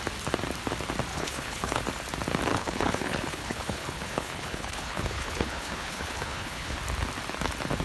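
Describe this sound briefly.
Steady rain falling, an even hiss with many small, sharp drop taps close by.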